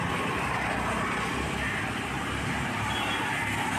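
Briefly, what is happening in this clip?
Road traffic: a motor vehicle passing.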